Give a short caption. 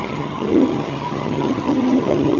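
Domestic fancy pigeons cooing in a cage, a run of low, wavering coos one after another.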